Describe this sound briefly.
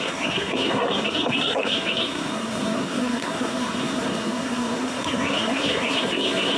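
Honey bees humming steadily over an open hive.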